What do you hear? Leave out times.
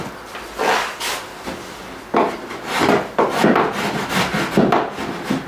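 A small hand plane shaving cedar strips on a canoe hull.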